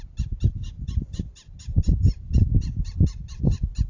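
A bird calling in a rapid, even series of short, high, downward-sweeping notes, about four to five a second, over irregular low thumps and rumbles.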